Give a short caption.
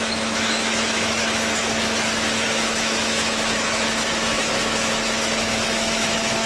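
Hydraulic cardboard baler plant running.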